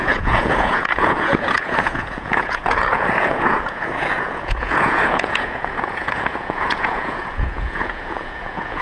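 Ice skate blades scraping and gliding over rough outdoor ice during a hockey-with-a-ball game, with many sharp clacks of hockey sticks scattered through.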